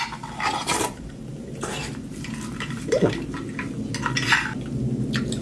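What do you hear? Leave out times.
A thin metal spoon scraping and clinking against a roasted beef bone as the marrow is dug out, in irregular short clicks and scrapes, mixed with close-up eating sounds as the marrow is sucked from the bone.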